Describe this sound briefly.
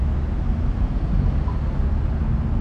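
Street traffic at a signalised intersection.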